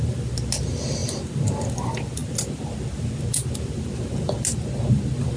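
Lego bricks being handled and pressed together: a handful of faint, sharp plastic clicks scattered over several seconds, with quiet room tone between them.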